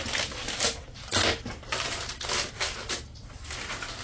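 Frozen peas being poured from a plastic bag into a slow-cooker liner bag: a run of hard little clicks and rattles with plastic crinkling, and one sharp knock about one and a half seconds in.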